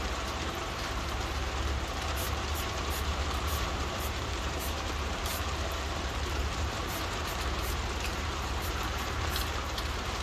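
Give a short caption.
Rain falling steadily, with many small drop ticks, over a constant low rumble.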